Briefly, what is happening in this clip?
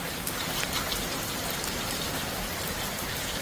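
Steady rain falling on a wet concrete driveway and shrubs.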